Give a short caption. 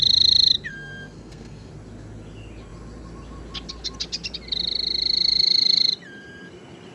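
Sirtu (cipoh, an iora) calling: short, sharply rising whistled notes, sometimes in quick runs, alternate with three longer harsh, buzzy calls, each led in by a fast rattle of ticks.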